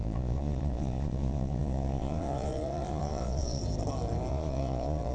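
Car engine heard from inside the cabin, running with a heavy low rumble. From about one and a half seconds in its revs rise, dip briefly near the middle and rise again.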